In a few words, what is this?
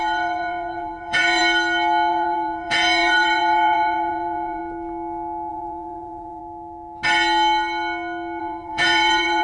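church bell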